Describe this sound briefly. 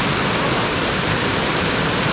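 Steady rush of white water churning through a rock weir.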